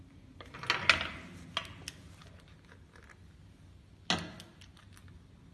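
Scattered clicks and knocks from a wooden-handled hand tool worked against a black rubber boot, a quick cluster about half a second in and one louder knock a little past halfway.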